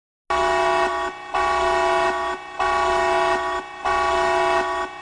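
Multi-tone air horn sounding four blasts, each a chord of several notes held for about a second, the first blast shorter.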